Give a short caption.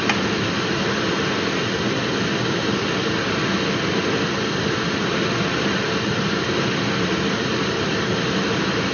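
Steady, even rushing noise with no distinct events, of the kind a running fan or air handler makes.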